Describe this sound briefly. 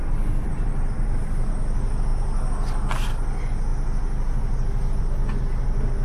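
Mercedes Actros 2551's 510 hp diesel engine idling steadily, heard from inside the cab, with a few short sharp clicks now and then.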